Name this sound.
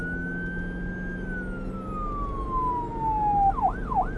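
police siren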